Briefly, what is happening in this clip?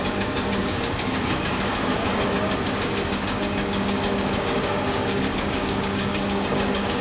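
A truck engine idling steadily, with an even running rhythm and no change in speed.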